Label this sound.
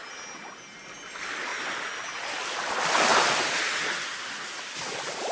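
waves, wind chimes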